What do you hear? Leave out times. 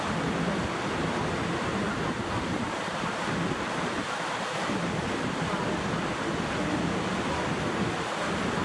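Catamaran fireboat running fast across the harbour.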